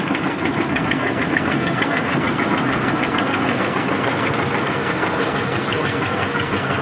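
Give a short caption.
Engine-driven screw oil expeller pressing mustard seed: the drive engine runs steadily under load with a fast, even pulsing, and the press grinds without a break or change in speed.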